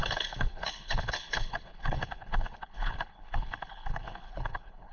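Footsteps of a person walking across dry grass, a few steps a second, at a steady pace.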